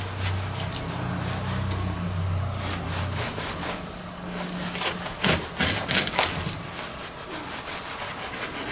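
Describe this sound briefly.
Knife sawing through a crisp cheese-and-tomato toast: groups of short, scraping strokes with pauses between them.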